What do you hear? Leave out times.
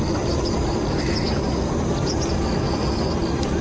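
Outdoor ambience: a steady low rumble with faint, scattered high chirps.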